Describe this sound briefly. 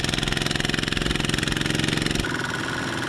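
Single-cylinder diesel engine of a two-wheel walking tractor running steadily under load as it pulls a loaded trailer through a muddy rice field. The engine note changes abruptly a few times.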